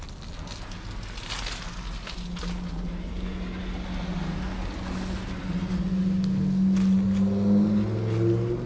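Car engines running nearby, a steady low hum that grows louder about six and a half to eight and a half seconds in, with wind on the microphone as the bike rolls.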